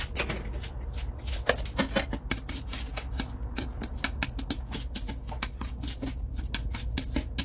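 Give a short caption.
A sheet of dried laver (gim) seaweed being toasted in a frying pan, crackling and rustling as metal tongs press and turn it, with many small clicks from the tongs against the pan. A steady low hum runs underneath.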